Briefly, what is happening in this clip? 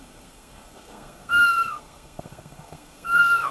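Kitten meowing.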